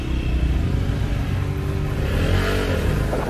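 Small 50cc moped engines running and pulling away, with wind rumbling hard on the microphone. In the second half the engine note wavers up and down as the bikes gather speed.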